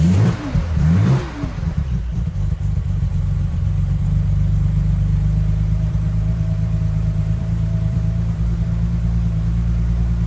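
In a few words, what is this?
car engine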